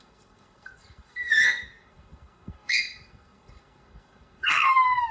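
Poodle puppy crying at being left alone: three high yelping cries, the last one longer and falling in pitch.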